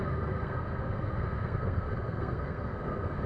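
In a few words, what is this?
engine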